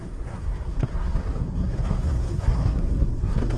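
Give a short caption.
Wind rushing over a GoPro's microphone as a skier descends at speed.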